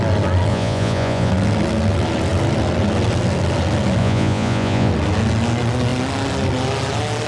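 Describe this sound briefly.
Several demolition derby cars' engines running and revving together, their pitches rising and falling over one another.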